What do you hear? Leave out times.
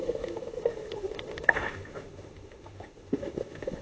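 Muffled underwater sound picked up by a submerged camera: scattered faint clicks and crackles.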